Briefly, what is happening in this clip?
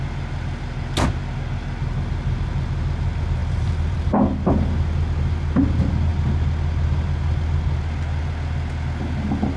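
Heavy machinery engine idling with a steady low hum, broken by a few sharp knocks.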